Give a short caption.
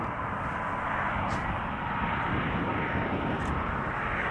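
Jet engines of an Airbus Beluga XL (A330-743L), its twin Rolls-Royce Trent 700 turbofans, running at approach power on final approach. A steady rumble with a high, even whine on top.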